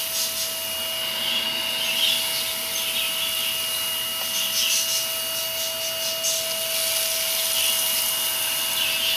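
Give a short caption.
Shark vacuum cleaner running with a steady whine, its cut-off plastic bottle nozzle sucking empty bird-seed husks out of a pile of seed, with scattered crackling as the husks rattle in. The wide opening pulls in only the light empty husks and leaves the heavier good seed behind.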